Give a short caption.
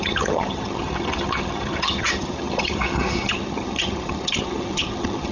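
Mouth sounds of a man drinking canned water and tasting it.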